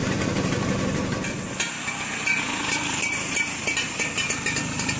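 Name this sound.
scooter engine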